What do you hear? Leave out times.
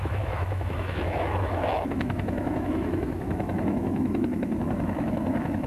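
Swedish Air Force Hkp 3 (Agusta-Bell 204) helicopter hovering low, its two-bladed main rotor beating in a rapid, regular rhythm over the turbine's running.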